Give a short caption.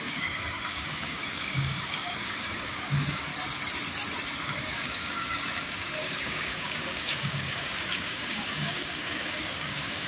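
Park fountain's vertical water jets falling and splashing into the shallow pool below, a steady rush of water noise.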